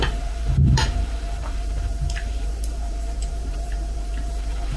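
Metal spoon clinking against a glass bowl while kefir with flakes is stirred: a sharp clink at the start and another about a second in, a dull thump just before the second, then a few faint ticks.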